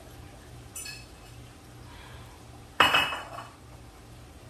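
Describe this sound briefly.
Metal cookware and utensils clattering on the stovetop.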